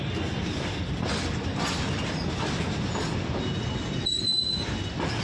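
Freight train's box wagons rolling past close by, a steady rumble and rattle of steel wheels on the rails, with a brief high wheel squeal about four seconds in.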